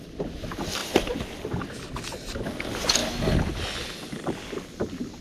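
Water lapping and slapping against the hull of a drifting jet ski, with many short, irregular knocks.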